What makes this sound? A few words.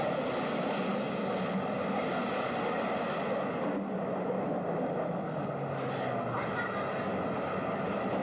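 train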